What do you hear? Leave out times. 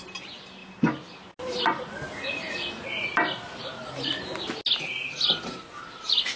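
Small birds chirping, with several sharp clinks of kitchenware that ring briefly.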